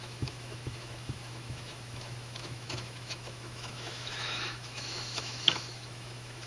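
Scattered light clicks and taps of small metal parts being handled, as a steering link is fitted to an RC scale truck's axle, over a steady low hum.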